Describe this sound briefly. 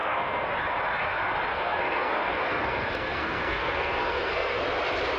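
A Pilatus PC-12's single Pratt & Whitney PT6 turboprop running with a high turbine whine as the aircraft taxis.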